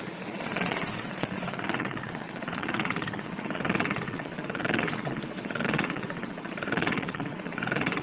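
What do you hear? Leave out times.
Small twin-roller crushing machine running, its geared rollers turning over a yellow mash.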